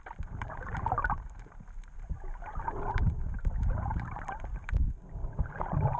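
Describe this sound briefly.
Muffled, uneven sloshing and gurgling of water heard through an underwater camera's waterproof housing as it moves through the water, with a faint high steady whine above it.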